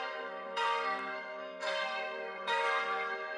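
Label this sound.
church bell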